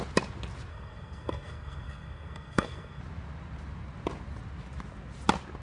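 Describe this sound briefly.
Tennis rally on a clay court.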